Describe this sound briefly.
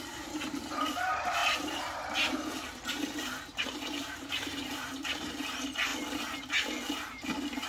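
Cow being hand-milked: repeated squirts of milk hitting the pail in quick, uneven strokes.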